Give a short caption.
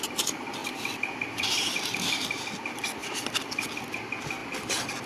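Hands working inside a cardboard box, fitting a strip of polystyrene foam against its walls: irregular rubbing, scraping and light knocks on the cardboard.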